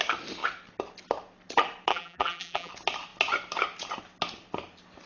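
Close-miked eating sounds: quick, irregular clicks and taps of chopsticks against a bowl, mixed with wet chewing.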